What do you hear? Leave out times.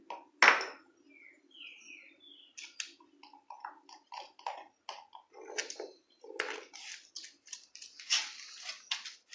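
Large dog gnawing a beef shin (mocotó) bone: irregular crunching and sharp clicks of teeth on bone.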